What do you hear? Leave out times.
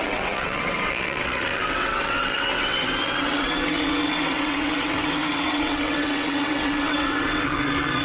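Roomba S9+ robot vacuum running on carpet.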